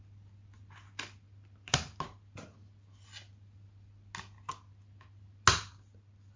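Blu-ray discs being handled and pressed back onto the centre hubs of a steelbook's clear plastic disc trays. A scattered string of light clicks and taps, the loudest near the end as a disc is pushed down onto its hub.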